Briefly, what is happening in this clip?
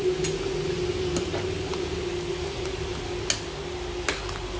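A spoon clinking and scraping against a stainless steel pan while vegetables in coconut milk are stirred: about a dozen irregular sharp taps.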